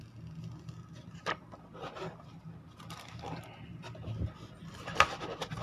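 Hands handling a smartphone and its cardboard box and paper insert: light scrapes and rustles with scattered sharp clicks, which grow busier and louder in the last second or so.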